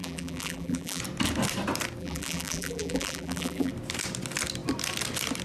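Stickerless plastic 3x3 Rubik's cube turned by hand through a corner-orienting algorithm: an irregular run of sharp clicks and rattles as the layers snap round.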